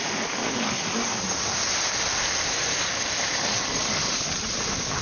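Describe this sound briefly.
Steady hiss of skis sliding over packed snow.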